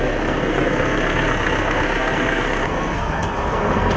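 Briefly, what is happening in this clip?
Pickup truck engines running as the trucks drive slowly past, with indistinct men's voices in the background.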